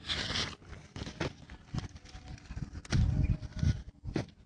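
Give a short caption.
A hand hoe chopping into dry soil and grass: irregular dull thuds.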